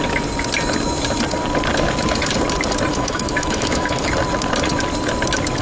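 Electric trike's motor whining at one steady pitch while riding, with a patter of small clicks and a low rumble from the tyres rolling over rough pavement.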